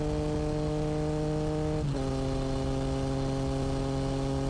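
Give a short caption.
2014 Yamaha FZ-09's three-cylinder engine running under load at road speed.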